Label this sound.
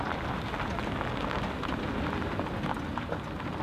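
UTV engine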